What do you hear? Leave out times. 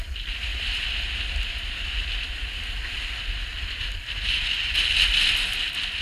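Wind buffeting an action camera's microphone during a downhill run on snow, with the hiss of snow scraping under the skis or board swelling and fading through the turns.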